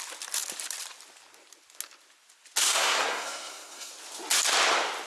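Two shotgun shots about a second and three-quarters apart, each a sharp crack followed by an echo that dies away over about a second.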